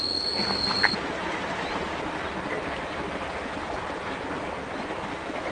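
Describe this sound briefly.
A steady, high-pitched insect drone with a constant pitch.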